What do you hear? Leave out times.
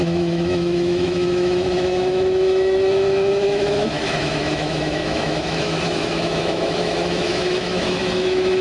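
Airbus A320neo turbofan engine spooling up during start.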